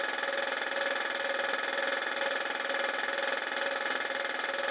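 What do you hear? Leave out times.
Air compressor running steadily, feeding an air-hose spray gun that hisses as it sprays paint.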